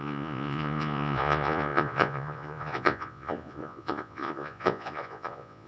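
Irregular light clicks and knocks of plastic printhead parts being handled and pulled loose in an Epson L360 carriage, starting about a second in. Before them there is a steady low hum.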